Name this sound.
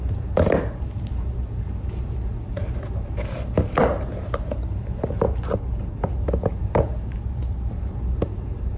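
paper wrapping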